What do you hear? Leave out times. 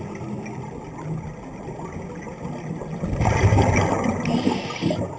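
Scuba diver's exhaled bubbles gurgling out of the regulator, heard underwater in two bursts.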